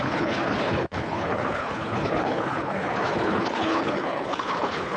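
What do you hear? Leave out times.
Murmur and rustle of a large tennis crowd over a steady broadcast hiss, with a few faint knocks such as a ball being struck.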